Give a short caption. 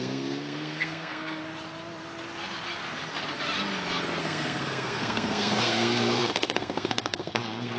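Rally cars driven hard on a tarmac stage, engines repeatedly revving up through the gears and dropping back on the lift. The cars include a Mitsubishi Lancer Evolution and a BMW 3 Series coupe.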